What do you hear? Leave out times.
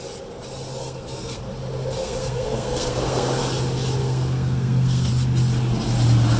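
Aerosol can of Dupli-Color fabric paint hissing in a series of short sprays.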